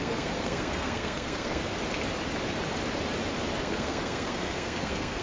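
Rain falling steadily on a lawn and on palms and broad-leaved garden plants: an even, unbroken hiss.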